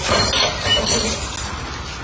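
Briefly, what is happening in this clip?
Metal clinks and knocks from a hand-operated press.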